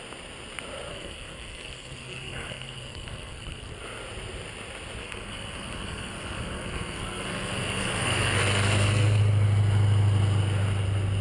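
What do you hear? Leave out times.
Bicycle rolling over a gravelly road shoulder, with small clicks and knocks, as motor vehicles pass on the road beside it.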